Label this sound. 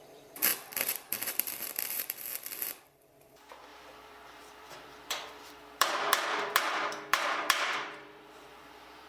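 hammer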